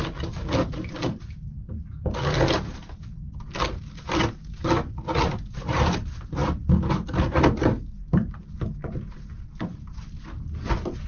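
A shovel scraping and tossing snow, a run of short scrapes about two a second, with one longer scrape about two and a half seconds in.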